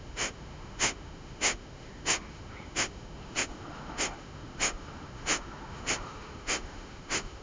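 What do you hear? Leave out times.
Kapalabhati breath of fire. One longer breath comes first.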